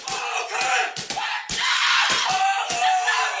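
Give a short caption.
A man screaming and yelling loudly without a break.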